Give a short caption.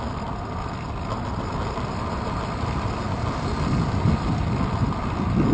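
Riding noise picked up by a camera mounted on a bicycle's handlebars: a continuous rumble of road, wind and passing city traffic.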